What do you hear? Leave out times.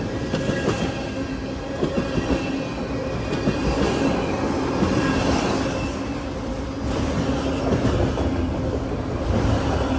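Freight train cars rolling past close by: steel wheels clicking over the rail joints over a continuous rumble and drone, with faint high-pitched wheel squeal coming and going.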